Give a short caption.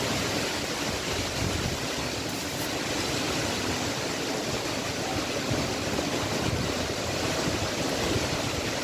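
Strong dust-storm wind blowing steadily through trees, with wind buffeting the microphone.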